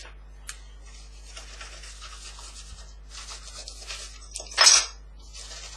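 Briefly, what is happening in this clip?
A cloth wetted with acetone rubbed over a sanded copper-clad board, cleaning the copper.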